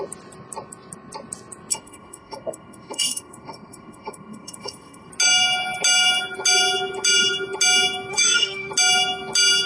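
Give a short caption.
Swiss quarter-repeater pocket watch ticking steadily.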